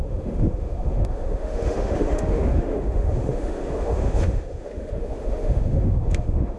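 Wind buffeting the microphone: a loud, uneven low rumble, with a few light clicks.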